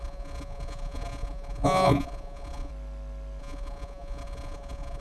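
Steady electrical mains hum picked up through the microphone system. About one and a half seconds in, the speaker makes one short voiced hesitation sound, like a brief "em".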